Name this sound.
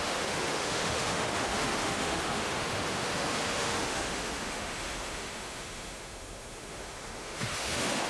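ocean waves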